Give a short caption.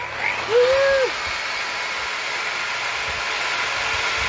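Corded electric drill driving a blender jar's blades as a makeshift blender motor, blending soup.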